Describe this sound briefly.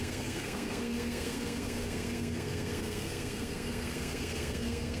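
Concrete mixer's engine running with a steady, even drone throughout a roof-slab concrete pour.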